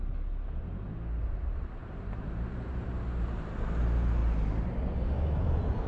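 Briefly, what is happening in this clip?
Car driving on the road, with engine and tyre noise heavy in the low end.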